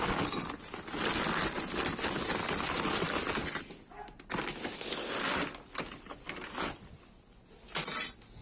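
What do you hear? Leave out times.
Plastic sheeting rustling and crinkling as it is handled, with light clinks of small metal parts, in several bursts with quieter gaps between.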